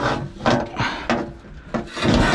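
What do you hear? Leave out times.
Irregular scraping, rubbing and knocking of a sheet-metal blower housing, with its new fan motor, being handled and worked into a tight fit in a fan coil unit cabinet.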